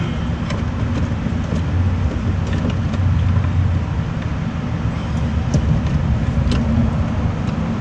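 Steady low rumble, with scattered light clicks and ticks of a plastic fog-light wiring harness connector being worked off the old bulb by hand.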